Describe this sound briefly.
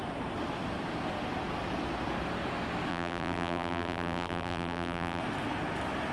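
Steady, even roar of airport noise from distant taxiing jet airliners, with no distinct events.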